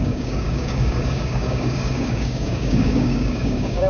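Matheran toy train running on its narrow-gauge track: a steady low running rumble.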